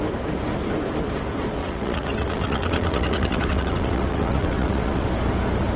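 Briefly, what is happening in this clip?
River tour boat's engine running steadily under way, with the rush of water and air as the boat moves.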